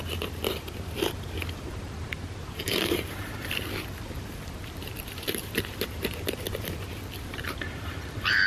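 A knife cutting a fish fillet away from the backbone on a plastic cutting board, making irregular small crunches and ticks as the blade goes through the bones, with a louder crunch about three seconds in. Near the end comes a short, high, falling call.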